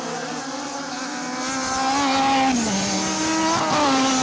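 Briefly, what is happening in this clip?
Race car engine revving hard on a circuit, its pitch climbing and dropping sharply several times with gear changes and lifts off the throttle.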